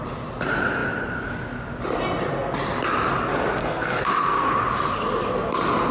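Pickleball paddles hitting a plastic pickleball in a rally: a string of sharp, hollow pops, the two loudest in the second half. Each pop rings on in the echo of the large indoor hall.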